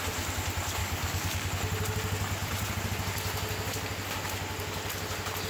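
Small motorcycle engine idling with a steady, rapid putter, swelling a little around the middle and then easing off.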